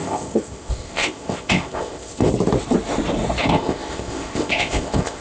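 Hands handling craft materials on a tabletop: scattered light knocks, taps and rustles, with the sharpest knock about two seconds in.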